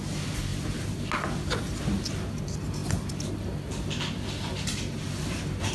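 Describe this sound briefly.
Tools and small parts being handled on a workbench: scattered light clicks and clinks.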